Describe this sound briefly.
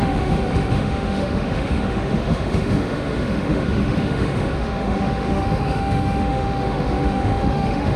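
G train subway car running at speed, heard from inside the car: a steady rumble of wheels on the rails.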